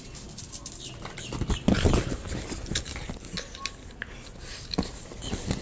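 Irregular light tapping and rustling of a small dog scrabbling and playing with a cat toy close to the microphone, with a louder bump about two seconds in.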